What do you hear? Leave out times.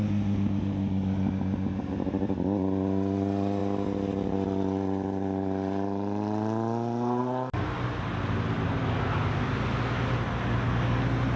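Motorcycle engines passing on a winding road, rising and falling in pitch as the riders shift and work the throttle through the bends. The sound cuts abruptly between several separate passes.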